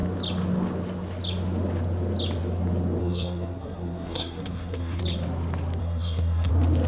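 A small bird repeats one short, falling chirp about once a second over a steady low hum. The hum stops abruptly near the end.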